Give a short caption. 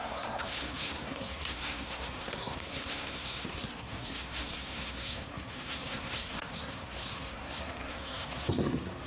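Rustling and clatter of wild palm fruit being handled in a plastic colander and cut with a knife, with a couple of sharp knocks.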